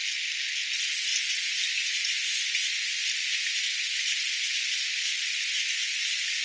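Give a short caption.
Steady, even hiss with faint scattered ticks, unchanging throughout, with no birdsong.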